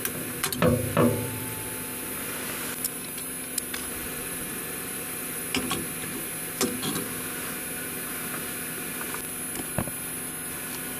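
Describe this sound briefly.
Scattered clicks and taps of a metal scraper and hands working a green PLA 3D print loose from the printer bed as it breaks off its support pillars.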